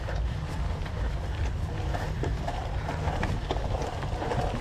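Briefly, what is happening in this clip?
Wind rushing over a handlebar-mounted camera's microphone as a bicycle rides through sand and onto a dirt track, with a steady tyre rumble and scattered small rattles and knocks from the bike.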